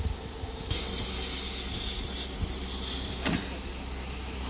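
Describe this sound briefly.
Standing steam locomotive 01 519, a DR class 01.5 express engine, letting off steam.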